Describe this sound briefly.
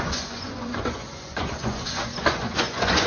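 All-electric side-loading garbage truck at work: a steady electric and hydraulic hum with no diesel engine note, broken by repeated clunks and bangs as it moves and handles the curbside carts.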